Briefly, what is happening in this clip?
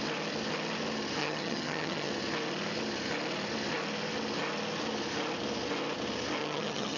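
Scania R520's V8 diesel running steadily at idle through a loud side-exit exhaust, with an even, lumpy low pulse and no revving.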